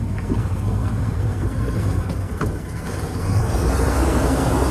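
Motorboat under way: a steady low engine drone mixed with wind and water noise, the drone growing louder about three and a half seconds in.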